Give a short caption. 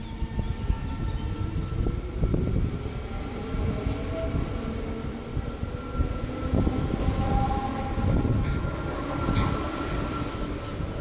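NS SGMm Sprinter electric multiple unit pulling out of the station past the platform: a steady rumble of wheels on rail with an electric motor whine, in several held tones that shift as it gathers speed.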